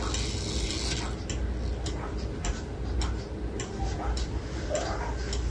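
Antique German bim-bam wall clock movement ticking: the pendulum escapement gives faint, even ticks a little under two a second. A faint hiss underneath drops away about half a second in.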